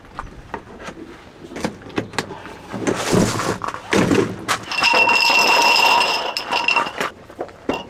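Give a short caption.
Camping gear being handled while pitching camp: a long series of short metallic clinks and knocks.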